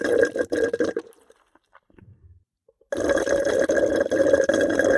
Fast Food Soda - Ice rattling, sloshing, sipping, straw squeaks, drinking
Recorded my fast food soda pop. Included the ice rattling in the cup, ice sloshing in the liquid, shaking the cup, pulling the straw up and down, sipping the soda and that empty soda sucking sound.
Recorded in my sound booth with a Neumann TLM 103.
ice, plastic-straw, coke, ice-rattle, swallow, iced-drink, pop, soda, drink, slurping, carbonated, sip